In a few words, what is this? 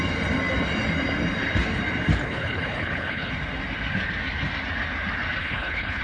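passenger train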